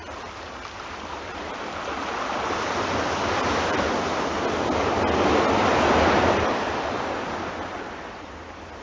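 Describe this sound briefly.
Small sea waves breaking on a sandy beach and low rock ledge and washing up the shore, the surf rising and falling in three long swells.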